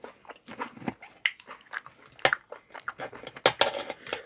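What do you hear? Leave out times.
A man chewing a meal of paratha and curries close to the microphone: sharp, wet crunching and mouth clicks in uneven spurts.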